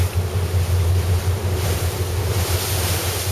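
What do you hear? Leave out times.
Ferry Toshima under way: a steady low engine drone under the rush of water and wind buffeting the microphone, the wind swelling a few times.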